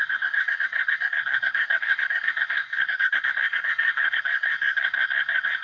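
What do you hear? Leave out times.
Frogs calling in a loud, rapid pulsing trill.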